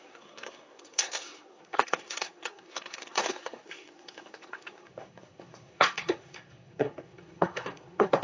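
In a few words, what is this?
electrical cabinet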